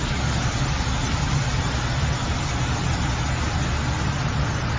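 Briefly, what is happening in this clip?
Steady low rumble with an even hiss over it, unchanging throughout: a continuous machine-like ambient drone.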